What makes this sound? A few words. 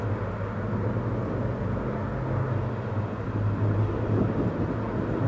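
aircraft engine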